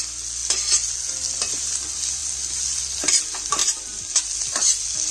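Vegetables stir-frying in hot oil in a wok: a steady sizzle broken by irregular scrapes and knocks of the spatula against the pan, over a low hum.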